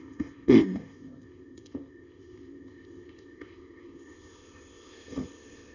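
A person clears their throat with a short cough about a second in. Around four seconds in comes a steady airy hiss, lasting about two seconds, of breath blown through a plastic drinking straw to push alcohol ink across the tumbler.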